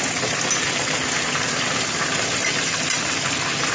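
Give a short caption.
Pork hock deep-frying in hot oil in a stainless steel pot.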